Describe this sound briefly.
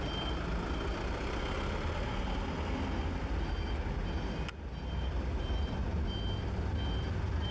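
Truck engines running in a low, steady rumble while a reversing alarm beeps in a row of short, evenly spaced high tones.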